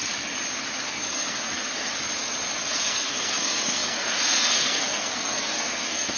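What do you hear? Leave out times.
Cessna 152's four-cylinder Lycoming engine running steadily while the plane holds at the runway end before take-off.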